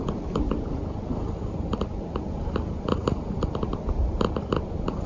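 Domestic cat purring close to the microphone: a low, steady rumble, with small soft clicks scattered over it.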